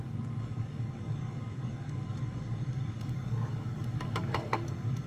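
Electric mixer running steadily at low speed in cake batter while the last of the milk is mixed in. A few brief clacks come about four and a half seconds in.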